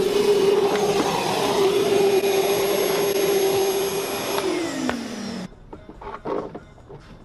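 Craftsman wet/dry shop vacuum running steadily, then switched off about four and a half seconds in, its motor whine falling in pitch as it spins down. A few light knocks and clicks follow.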